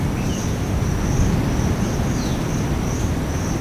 Mahale NP, Tanzania - ambiant birds and waves
Recorded on Mini-disc (back in the day!)